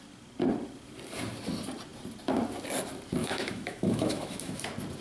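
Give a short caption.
Handling noise as a folded 3D-printed 4x5 field camera is set down into its foam-lined box: scattered knocks, taps and rustles.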